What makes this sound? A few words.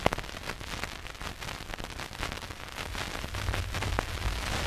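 record surface noise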